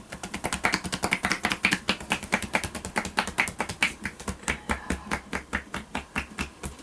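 Massage percussion (tapotement): hands striking rapidly on a person's upper back and shoulders through a shirt, in a steady rhythm of about eight to ten light slaps a second.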